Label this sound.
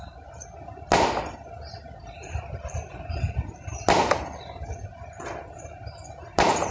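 studio flash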